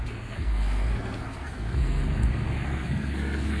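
A low, steady rumble of a motor vehicle's engine.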